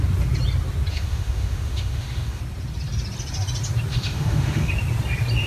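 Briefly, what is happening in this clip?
Outdoor ambience: a steady low rumble throughout.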